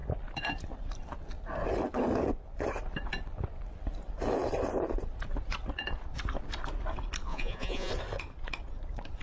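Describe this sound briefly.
Close-miked eating sounds: wet chewing and lip smacks.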